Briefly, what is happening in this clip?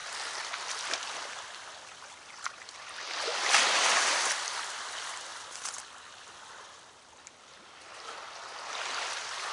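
Small waves washing onto the grassy riverbank.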